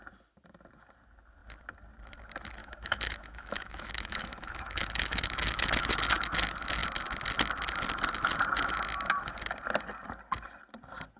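Bicycle riding over a gravel trail: tyres crunching on gravel and the bike rattling with many sharp clicks, under a low rumble of wind on the microphone. It swells to its loudest in the middle and fades as the bike slows to a stop near the end.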